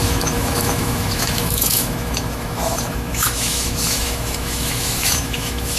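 Turkish Angora cat chewing and biting small cubes of food from a ceramic bowl: faint, irregular crunching clicks a few times a second, over a low steady hum.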